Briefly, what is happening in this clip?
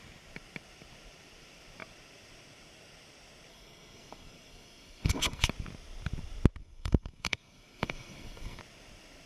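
A mountain creek and small waterfall running steadily over rocks, interrupted by several loud, brief bursts of noise in the first two-thirds.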